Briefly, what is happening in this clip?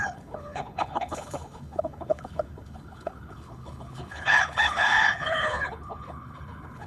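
Gamefowl roosters crowing over and over, with clucking between the calls.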